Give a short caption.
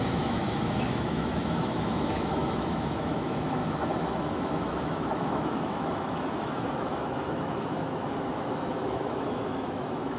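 London Underground S stock train pulling out and running away along the track.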